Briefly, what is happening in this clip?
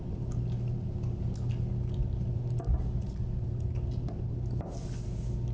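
Eating sushi: wet chewing and squishing mouth sounds, with short clicks of chopsticks against dishes, over a steady low background hum.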